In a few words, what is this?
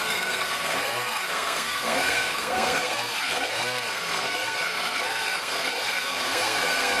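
chainsaw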